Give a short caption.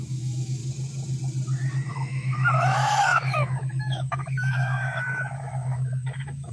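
Rooster calling.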